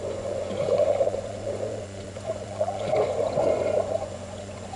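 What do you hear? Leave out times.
Muffled sea water sloshing and gurgling, heard underwater just below the surface, uneven and fluctuating, with a few quick falling gurgles and a steady low hum beneath.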